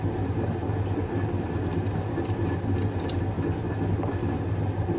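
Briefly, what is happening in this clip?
Steady low hum and bubbling of a pan of sauce boiling on the stove, with faint light clicks now and then.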